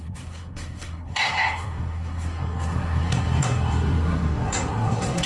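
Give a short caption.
Loose steel pieces, angle iron and a wire barbecue grill grate, clanking and clinking as they are picked up and set down on a workbench. The clanks come in irregular strikes throughout, a few of them ringing briefly.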